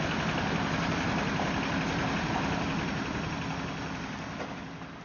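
An engine running steadily with a low hum over a wash of noise, fading out near the end.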